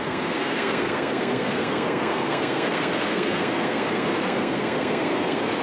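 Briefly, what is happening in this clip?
Pacific surf breaking and washing up the beach close by: a steady rushing of water that swells louder as each wave comes in, several times over.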